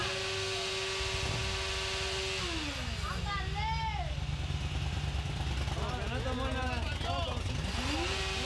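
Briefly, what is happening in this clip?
A motorcycle engine revved repeatedly.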